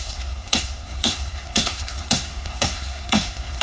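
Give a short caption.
Machete chopping at a nipa palm fruit cluster.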